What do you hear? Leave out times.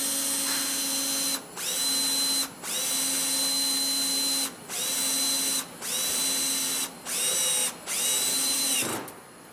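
FEIN ABS18 18V cordless drill driving a self-drilling screw into 5 mm steel plate. It runs in about eight short trigger bursts.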